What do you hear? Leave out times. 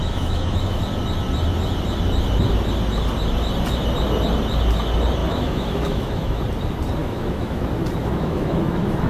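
Steady wind and street-traffic noise picked up by a body camera on a cyclist riding a bike-share bike through city streets, with a heavy low rumble.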